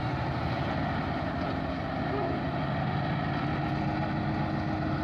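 Nissan Diesel V8 dump truck's diesel engine running steadily as its tipper body lowers back down after dumping.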